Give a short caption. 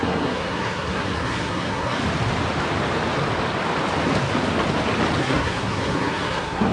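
Sea waves surging and breaking against shoreline rocks.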